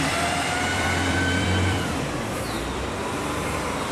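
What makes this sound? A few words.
bus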